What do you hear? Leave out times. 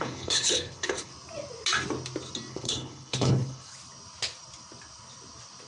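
Steel ladle scraping and clinking against an aluminium pot while stirring chicken pieces being browned in oil.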